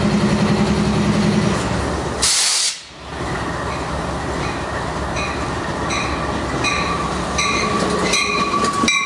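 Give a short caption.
Diesel locomotives rumbling at a station platform.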